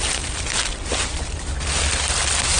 Feock, Cornwall, UK - Trelissick - Walking on Leaves
Binaural in ear microphone recording of walking on leaves and twigs by Falmouth university students as part of the Phonographies module